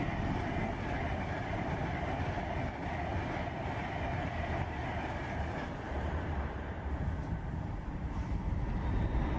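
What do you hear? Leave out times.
Virgin Class 390 Pendolino electric trains running past: a steady, loud rumble of wheels on rail.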